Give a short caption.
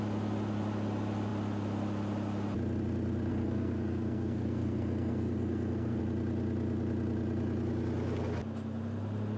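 A Toyota 3.4-litre V6 (5VZ-FE) breathing through a Flowmaster 50 Series muffler, started from cold.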